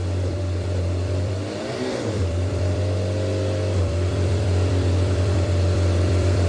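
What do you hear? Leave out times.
Viking aircraft engine, a liquid-cooled inline four-cylinder, running steadily on its first run while it warms up to temperature.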